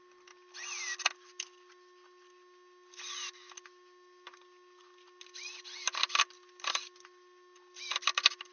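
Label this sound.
cordless drill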